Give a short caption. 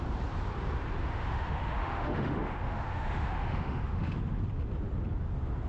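Headwind buffeting the microphone of a cap-mounted GoPro while riding.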